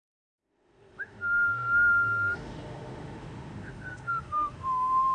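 A person whistling: one long steady note, then a short run of notes stepping down into a lower held note.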